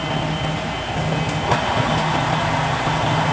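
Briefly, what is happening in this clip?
Step-pulley drill press running with a steady hum.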